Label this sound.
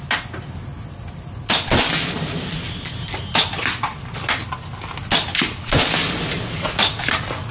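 rifle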